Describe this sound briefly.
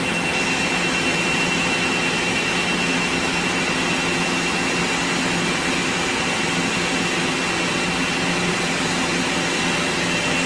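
Steady drone of the running laser cutting installation's machinery, an even whirring rush with several steady low hum tones and a thin high whine above them.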